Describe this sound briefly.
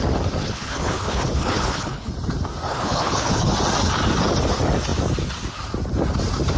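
Wind rushing over the microphone and skis scraping and hissing over chopped-up snow as the filming skier runs downhill.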